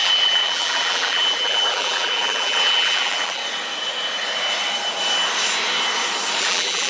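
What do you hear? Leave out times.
Dassault Falcon 2000EX business jet's twin Pratt & Whitney Canada PW308C turbofans running.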